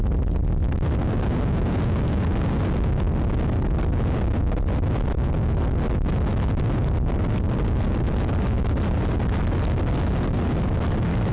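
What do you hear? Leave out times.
Steady loud wind rush buffeting the microphone of a moving motorcycle, with the motorcycle's engine running underneath at road speed.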